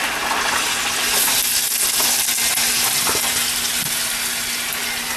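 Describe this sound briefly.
Small semolina puris deep-frying in a pan of hot oil: a steady sizzle that swells and eases as puris go in and are pressed under the slotted spoon to puff.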